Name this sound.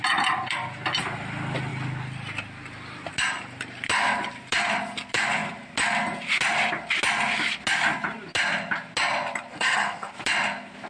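hammer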